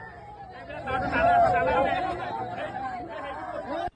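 Several people's voices at once, grieving relatives talking and crying over one another, louder from about a second in.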